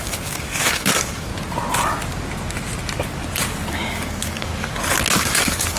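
Leafy branches of a small orange tree rustling, with sharp snaps and clicks as the fruit is pulled off its stems: one strong snap about half a second in and a quick cluster of them near the end.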